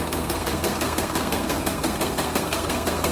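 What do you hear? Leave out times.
Portable computerized embroidery machine, its casing opened up, stitching a design: a steady, fast, even rhythm of needle strokes.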